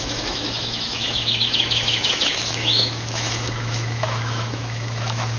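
A songbird singing: a fast trill of high notes for about three seconds, ending in a short rising note. Under it is a faint steady low hum with some light rustling of grass.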